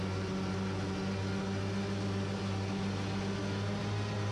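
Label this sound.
engine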